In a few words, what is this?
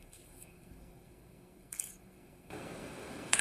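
tweezers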